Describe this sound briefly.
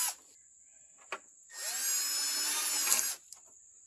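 Milwaukee cordless drill boring through a plastic ATV hood panel.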